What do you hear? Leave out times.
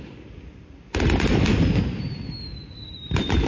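Aerial fireworks shells bursting.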